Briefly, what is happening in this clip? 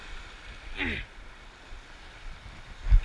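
Small waves washing and breaking against lava rocks, with wind buffeting the microphone.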